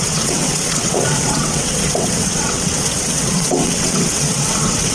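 Chopped onions and green chillies sizzling steadily in hot oil in a nonstick pan as they are sautéed, stirred with a wooden spatula that touches the pan faintly a few times.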